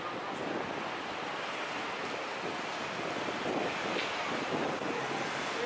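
Steady city street noise, an even wash of traffic and street sound with no single event standing out.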